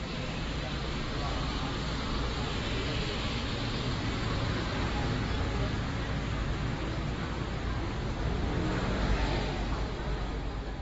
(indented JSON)
{
  "title": "Ln., Siwei Rd., Banqiao Dist., New Taipei City - Closing time",
  "date": "2015-07-29 16:02:00",
  "description": "Walking through the market, Closing time, Traffic Sound",
  "latitude": "25.03",
  "longitude": "121.46",
  "altitude": "16",
  "timezone": "Asia/Taipei"
}